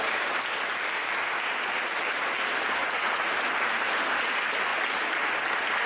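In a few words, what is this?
audience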